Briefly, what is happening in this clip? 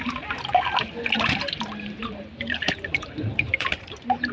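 Water splashing and dripping from a fishing net full of fish hauled out of shallow water, with irregular wet slaps and clicks.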